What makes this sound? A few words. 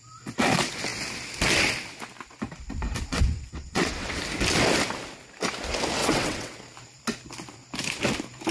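palm fronds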